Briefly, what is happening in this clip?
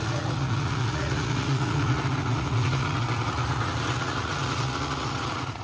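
Monster truck engine running, a steady drone that climbs in pitch as it revs hard late on.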